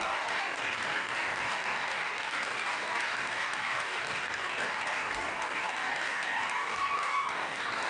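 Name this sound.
applause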